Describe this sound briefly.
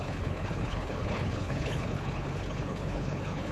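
Motor vehicle engine running under way, with road and traffic noise.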